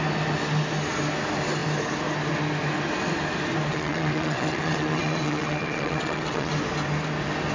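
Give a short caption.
Empty steel coal hopper cars of a freight train rolling past on the track: a steady noise of wheels on rails, with a low hum underneath throughout.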